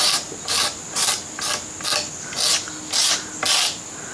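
Razor blade used as a scraper on the moulded edge of an oak table leaf, scratching stubborn old finish off in short strokes, about two a second.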